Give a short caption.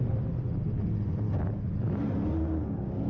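The loud, steady rumble of a Formula Drift BMW E46 drift car's engine, heard from its hood while the car rolls slowly in the staging lane.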